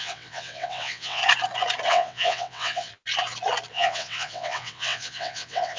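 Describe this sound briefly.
Bar spoon stirring ice fast in a metal Boston shaker tin.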